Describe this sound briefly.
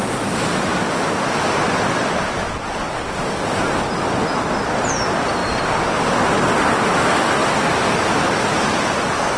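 Surf breaking on a sandy beach, rising and falling as waves roll in.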